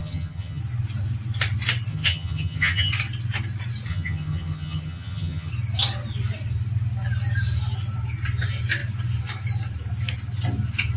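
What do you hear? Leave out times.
Steady high-pitched insect drone, with short falling chirps and scattered crunching clicks from cats chewing dry kibble.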